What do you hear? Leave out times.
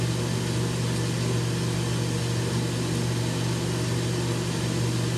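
Steady, unchanging hum of an electric fan motor running.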